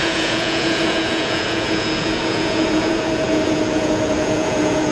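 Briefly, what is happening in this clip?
Boeing 747-400's four jet engines at takeoff thrust as the airliner accelerates down the runway, loud and steady, with whining tones that slowly fall in pitch as it moves away.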